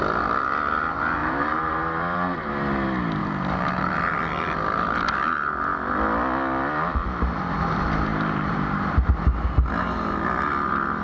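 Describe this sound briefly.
2009 HM CRE 250 F four-stroke single-cylinder dirt bike engine heard from onboard, its revs repeatedly rising and falling as the rider accelerates, shifts and backs off along the track.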